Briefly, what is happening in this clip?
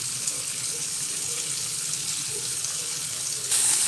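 Flour-coated fish pieces shallow-frying in oil in a small pan.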